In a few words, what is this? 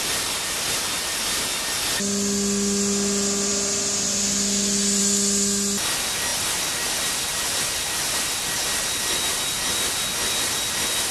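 milling machine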